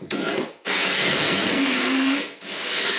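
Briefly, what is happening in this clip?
Cordless drill driving a hole saw up through the ceiling to cut a downlight hole.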